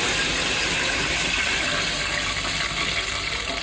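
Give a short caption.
Thick ground haleem paste sizzling as it is poured into a pot of hot oil: a loud hiss that starts suddenly and slowly dies down.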